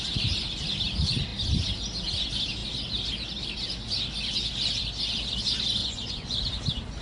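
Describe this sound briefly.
Many birds chirping at once in a dense, unbroken chatter of short high calls from a citrus tree.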